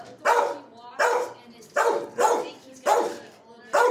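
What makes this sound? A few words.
dog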